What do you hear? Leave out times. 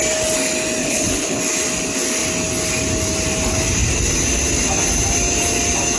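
A distant motor droning steadily with a faint high whine.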